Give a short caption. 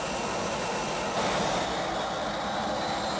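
Airliner jet engines running: a steady rush.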